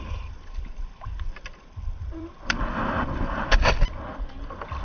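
Wet nylon gill net being hauled over a wooden boat's gunwale: rustling with a few sharp knocks about three to four seconds in, over a low rumble.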